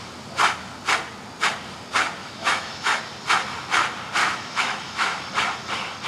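Ffestiniog Railway narrow-gauge steam locomotive Prince working, its exhaust beating in a steady chuff a little over twice a second, quickening slightly and fading in the last second or so. Heard through a TV's speakers.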